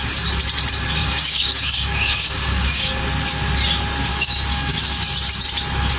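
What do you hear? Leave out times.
A group of lovebirds chattering in a cage: constant, overlapping high chirps with no pause, over a faint steady hum.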